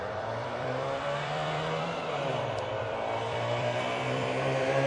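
Two Trabants' two-cylinder two-stroke engines revving hard under full acceleration, pitch climbing, dropping briefly about halfway through as at a gear change, then climbing again. The sound grows louder toward the end as the cars approach.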